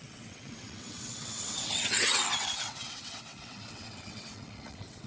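1/10 RC buggy's brushless motor at full throttle racing past: a high electric whine that rises and grows louder, peaks about two seconds in with a rush of noise, then drops in pitch and fades as the car goes by.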